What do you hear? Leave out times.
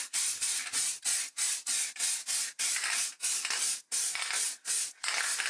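Aerosol spray can hissing in a long run of short bursts in quick succession.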